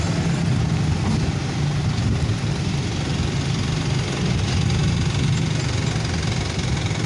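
Steady street traffic noise, dominated by the low hum of a vehicle engine running.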